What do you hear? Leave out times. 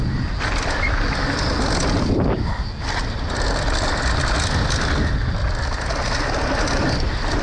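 Mountain bike ridden fast down a hard-packed dirt downhill trail: a steady rush of wind over the on-bike camera's microphone mixed with tyre roar and frequent knocks and rattles from the bike over rough ground, with a few short high chirps.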